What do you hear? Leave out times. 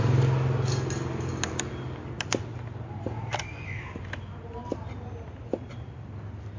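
Cleaver chopping long beans on a wooden chopping block.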